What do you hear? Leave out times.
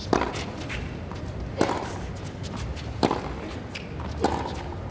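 Tennis rally on a hard court.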